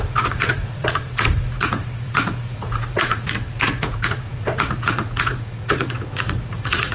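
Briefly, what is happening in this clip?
Typing on a computer keyboard: an irregular run of keystroke clicks, with a steady low hum underneath.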